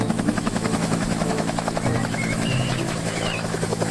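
Military utility helicopter with a two-bladed main rotor, of the Bell UH-1 "Huey" type, hovering low and lifting off: a steady engine drone under a fast, even beat of the rotor blades.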